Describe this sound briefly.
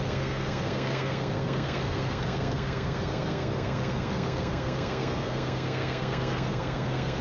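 Wind buffeting a handlebar-mounted camera's microphone at highway speed, loud and steady, over the motorcycle engine's constant hum at cruise.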